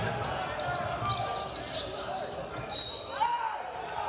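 Live sound of a basketball game on an indoor court: the ball bouncing, players and spectators calling out, and a short high squeak about three seconds in. It cuts in suddenly at the start.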